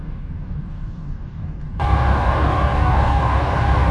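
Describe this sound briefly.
Diesel railcar idling.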